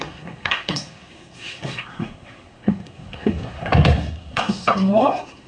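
Irregular plastic knocks and clatters from a front-loading washing machine being handled, its detergent drawer and door moved, with a heavier thump about three and a half seconds in.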